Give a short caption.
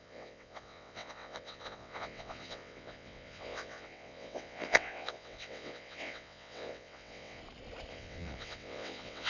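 A mountain bike being pushed by hand through long grass: footsteps and grass rustling, with sharp clicks and knocks from the bike.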